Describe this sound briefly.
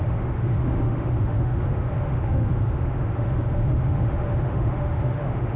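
Steady, loud, low rumble of wind buffeting the microphone of an outdoor nest camera, with a faint hum above it.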